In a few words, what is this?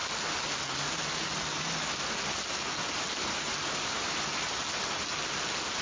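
rain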